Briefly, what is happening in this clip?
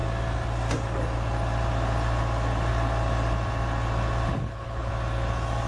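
Walking excavator's diesel engine running steadily while it digs, with hydraulic whine as the boom and bucket move and a few brief clunks.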